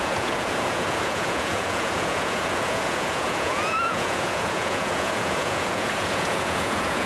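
Steady rushing noise of flowing water. About halfway through, a single short rising call cuts in, the coo call of a Japanese macaque.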